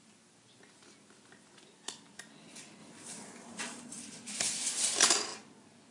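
A few small clicks, then a couple of seconds of paper rustling and crackling as a small stapled booklet of paper pages is handled and picked at before its staples are pulled out.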